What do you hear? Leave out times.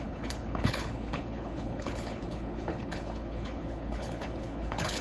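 Soccer ball being dribbled on pavement: irregular light taps of sneakers on the ball and shoes scuffing the ground, over a steady low background noise.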